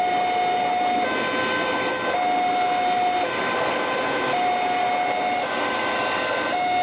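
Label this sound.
level crossing alarm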